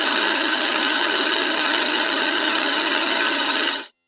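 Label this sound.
TV static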